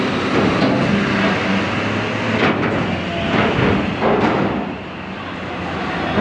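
Steady rumble of running engines with a low hum. Several short knocks and rubs from a finger handling the phone over its microphone are heard, the loudest just before the end.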